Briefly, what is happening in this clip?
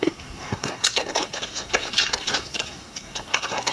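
Gloved hands fitting a plastic distributor cap and spark plug wires: irregular light clicks, taps and rattles of plastic parts.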